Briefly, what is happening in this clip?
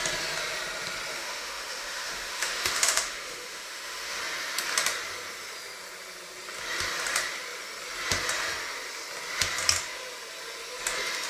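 Electric hand mixer running steadily.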